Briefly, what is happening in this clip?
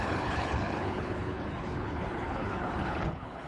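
City street traffic.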